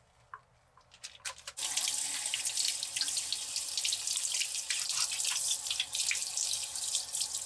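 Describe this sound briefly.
Kitchen tap running into a sink in four spells, splashing over food being rinsed.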